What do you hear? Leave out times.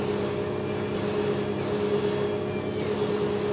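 Sebo upright vacuum cleaner running steadily with its hose sucking dust off a round filter.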